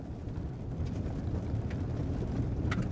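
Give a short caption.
Toyota RAV4 SUV driving on an unpaved dirt road: steady low rumble of tyres and engine, with a few sharp clicks of gravel.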